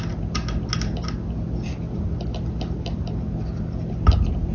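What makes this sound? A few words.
crossbow nock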